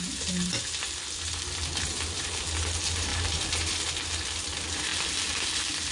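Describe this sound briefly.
Sausages frying in oil in a nonstick frying pan on low heat: a steady sizzle with scattered small crackles and pops of spitting fat. The heat was turned down because the sausages were bursting.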